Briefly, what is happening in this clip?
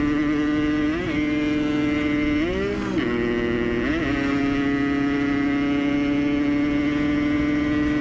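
Yamaha RX-King's single-cylinder two-stroke engine at full throttle, held at high revs with a steady pitch.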